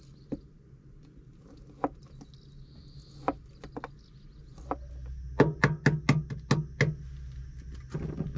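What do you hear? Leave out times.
Kitchen sounds.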